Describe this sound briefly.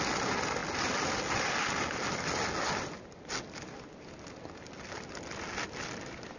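Plastic bags rustling and crinkling as they are handled.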